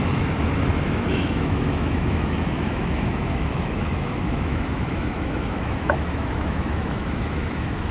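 Street traffic noise: a steady low rumble of cars and vans driving past a pedestrian crossing. A single short click about five and a half seconds in.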